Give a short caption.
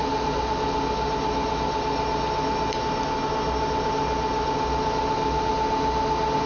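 Okamoto OGM-12-24U cylindrical grinder running with its grinding wheel spindle and work head turning: a steady machine hum with a constant tone, and two faint clicks.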